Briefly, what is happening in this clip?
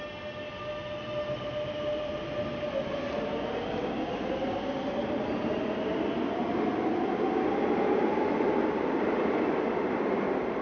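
Madrid Metro electric train pulling out of an underground station: a steady electric whine turns into motor tones rising in pitch as it speeds up, and the wheel rumble grows louder.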